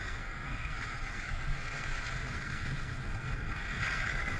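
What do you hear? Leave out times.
Skis sliding and scraping over hard, icy snow, a steady hiss that swells and eases several times during the run, with wind rumbling on the microphone underneath.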